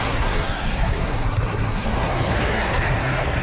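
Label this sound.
waves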